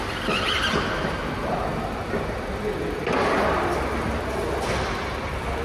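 Toyota Camry driving slowly into a workshop bay, a low steady vehicle-and-shop noise, with one sharp clank about three seconds in.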